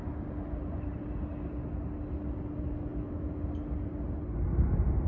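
Wind buffeting the microphone as a low rumble, gustier in the last second. A steady engine hum runs underneath and stops about four seconds in.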